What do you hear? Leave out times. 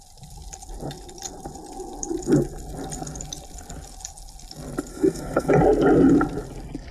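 Underwater sound picked up by an action camera on a freediving spearfisher: a steady crackle of small clicks.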